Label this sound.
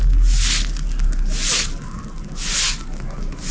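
footsteps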